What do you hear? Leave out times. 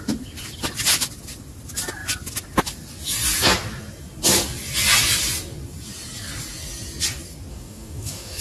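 Small wood fire crackling.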